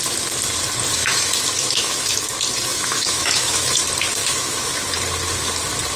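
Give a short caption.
Bread-crumb-coated baby corn deep-frying in hot oil in a kadai: a steady sizzle with frequent sharp crackles and pops.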